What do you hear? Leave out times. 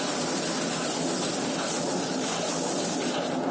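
Mini thresher's wire-loop drum spinning and beating hand-fed bundles of harvested stalks, with a hissing rush of grain and straw that swells each time a bundle is pressed against the drum, over a steady mechanical rattle.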